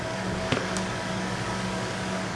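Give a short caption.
Steady machine hum of kitchen equipment, with a few light knocks and scrapes as a plastic rice paddle scoops cooked rice from a rice cooker pot into a plastic bowl.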